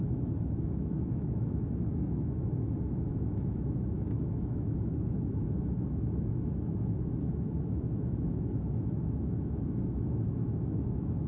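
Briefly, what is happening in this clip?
Steady low rumble of jet engine and airflow noise inside an Airbus A330's passenger cabin.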